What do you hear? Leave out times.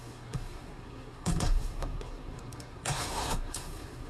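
Cardboard box handled by gloved hands.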